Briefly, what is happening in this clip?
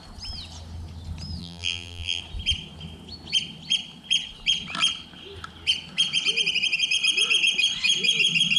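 A group of goslings peeping.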